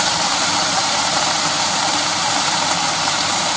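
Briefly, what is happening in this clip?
Sliced onion, potato and beef frying in a small stainless saucepan, a steady sizzle as chopsticks stir them.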